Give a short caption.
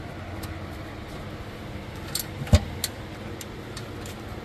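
A few light metallic clicks and taps.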